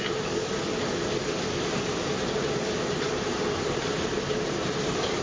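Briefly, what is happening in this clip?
A metal spatula and ladle scrape and clank against a wok as noodles are stir-fried, over the gas burner running steadily underneath.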